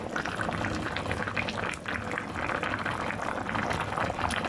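Miso-based salmon sinigang broth boiling in a pan on the stove, a steady dense patter of many small bubbles popping.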